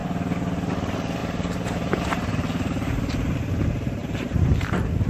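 A wheel loader's diesel engine idling steadily, with a few light clicks over it.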